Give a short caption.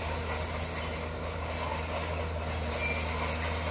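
Komatsu D41 crawler bulldozer's diesel engine running under load as it pushes dirt and stone, with its steel tracks clanking and rattling.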